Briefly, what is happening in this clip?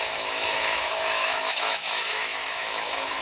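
High-pressure washer running, its thin water jet hissing hard against a metal beer can, with a steady motor hum underneath and a few brief drops where the spray falls away.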